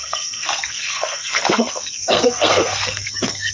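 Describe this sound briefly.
Irregular splashes and slaps of water in short bursts, typical of caught fish thrashing in a full fish trap, over a steady high hiss.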